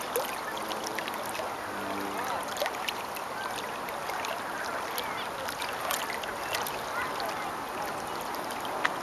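Small waves lapping and gurgling against shoreline rocks: a steady wash of water with many scattered little splashes and ticks.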